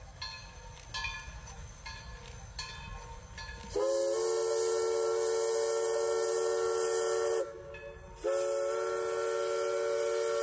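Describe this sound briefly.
East Broad Top three-foot-gauge steam locomotive approaching with its bell ringing at an even beat.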